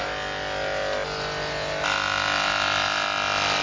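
Corded electric hair clippers running with a steady buzz while trimming leg hair; about halfway through the tone shifts and gets a little louder.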